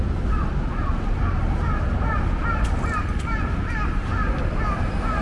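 A run of short, repeated bird-like calls, one after another at a quick even pace, starting about half a second in and stopping about a second before the end, over a steady low street rumble.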